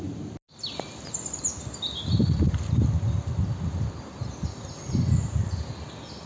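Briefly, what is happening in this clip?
Songbirds singing in woodland: many short chirps and trills, high-pitched and overlapping.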